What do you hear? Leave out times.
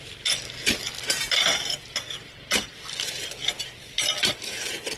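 Picks and an iron bar striking river stones and gravel: irregular metallic clinks and knocks, sometimes several close together, with gravel scraping between them.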